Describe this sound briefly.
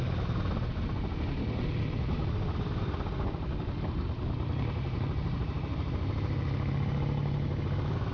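Motorcycle engine running on the move, with wind rushing over the microphone.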